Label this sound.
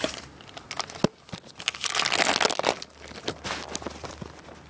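plastic wrap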